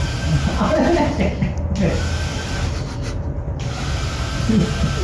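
Battery-operated bubble gun's small motor and fan whirring with a faint whine. It cuts out briefly twice, about one and two and a half seconds in. A short burst of voice about half a second in is the loudest moment.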